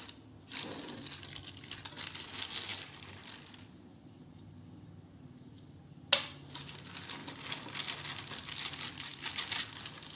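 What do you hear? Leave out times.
Clear plastic packaging bags crinkling and rustling as they are handled and pulled off small figure parts, in irregular spells with short pauses.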